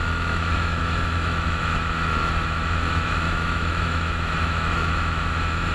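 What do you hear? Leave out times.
HobbyZone Champ RC plane's small electric motor and propeller whining steadily, heard close up from a camera riding on the plane, with wind noise over the microphone. The whine's pitch wavers gently up and down with the throttle.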